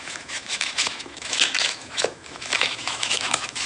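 Foil-lined tea-bag packet being crinkled and torn open by hand: a run of short crackles, the two sharpest coming close together a little before halfway.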